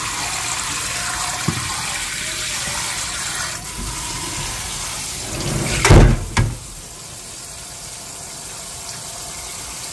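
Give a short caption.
Kitchen tap running steadily into a stainless steel sink while cooked noodles are rinsed and drained through a mesh strainer, with water splashing in the pan. A few sharp clanks of cookware against the sink.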